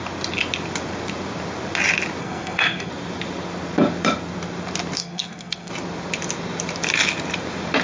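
Two eggs cracked one after the other on the rim of a glass mixing bowl: a few sharp taps of shell on glass, with the crackle of the shells being broken open.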